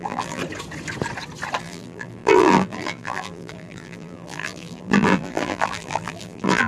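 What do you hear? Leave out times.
Hands splashing and sloshing water in a large steel pot while washing steel dishes, with irregular clinks and clanks of metal pots, bowls and lids knocking together.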